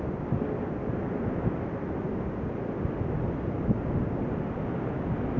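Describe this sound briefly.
Wind buffeting the camera microphone over the steady wash of surf breaking on rocks and sand, with a couple of short low thumps from gusts.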